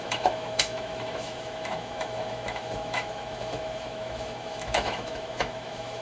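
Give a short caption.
Sharp metallic clicks and ticks of a screwdriver working the grounding-lug screws on a Denon AVR-S700W receiver's amplifier board, loosened and tightened several times to clean the ground contact.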